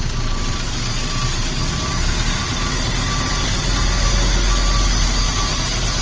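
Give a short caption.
Heavy vehicle engine running with a steady low rumble.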